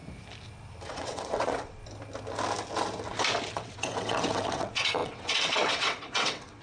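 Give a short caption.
Steel chains and rigging being handled on a trailer: irregular clusters of metallic clinks and clanks over a low steady hum.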